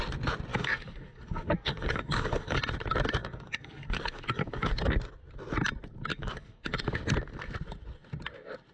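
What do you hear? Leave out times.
Close handling noise.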